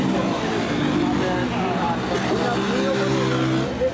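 A voice talking over a loud, steady drone like a running engine.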